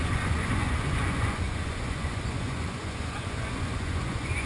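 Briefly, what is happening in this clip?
ATV engine idling, a faint, steady low rumble.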